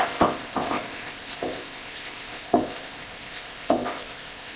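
A spatula stirs gram flour into fried onions in a nonstick kadai: irregular scrapes and taps against the pan, several in quick succession in the first second, over a steady sizzle of hot oil.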